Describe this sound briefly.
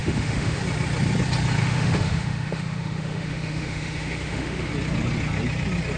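Hyundai Starex's 2.5-litre turbo-diesel engine idling steadily, heard close to the exhaust.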